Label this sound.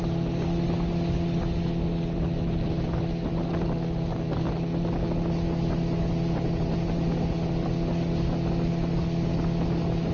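outboard motor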